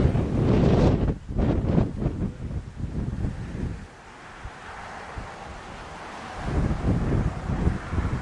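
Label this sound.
wind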